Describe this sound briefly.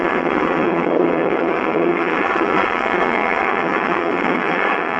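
Fleischmann H0 model train running on the layout's track: a steady whirring rumble of wheels on rails and the model's motor. It grows slightly louder as a model diesel locomotive with tank wagons approaches, and a faint thin whine rides on top.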